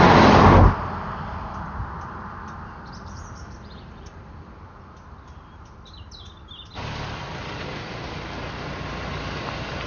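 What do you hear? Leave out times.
An Audi saloon car passes close by with a brief loud rush. After a quieter stretch with a few faint high chirps, the car runs steadily with engine hum and tyre noise on a rough road.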